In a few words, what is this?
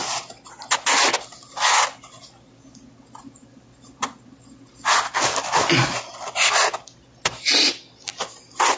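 rustling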